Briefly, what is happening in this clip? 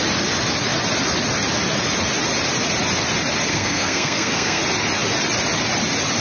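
Mountain waterfall cascading over boulders.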